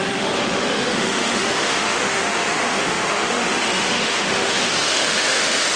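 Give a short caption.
Mini bike engines racing around a dirt flat track, a loud continuous buzz whose pitch wavers as the riders throttle on and off through the turns.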